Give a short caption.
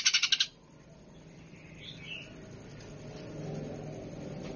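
Greater green leafbird (cucak ijo) singing.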